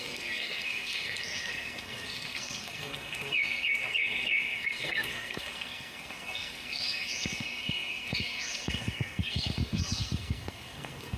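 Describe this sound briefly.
Birds chirping in repeated bursts of short, high notes over the steady trickle of a small garden water fountain.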